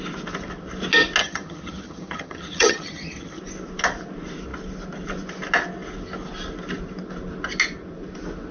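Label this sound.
screwdriver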